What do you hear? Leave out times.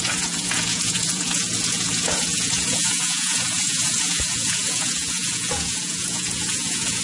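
Chopped onions sizzling with a steady high hiss in hot oil with mustard and fennel seeds in a nonstick frying pan, stirred with a silicone spatula, with a few sharp clicks.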